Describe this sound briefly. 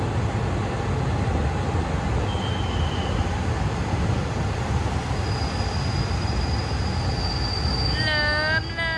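Passenger train running slowly, heard from an open coach window: a steady rolling rumble of wheels on rail with high wheel squeals coming and going.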